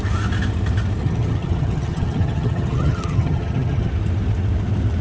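Motorcycle engine idling steadily with an even low rumble.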